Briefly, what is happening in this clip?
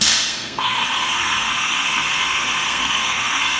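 Leadwell V40 CNC vertical machining centre in motion.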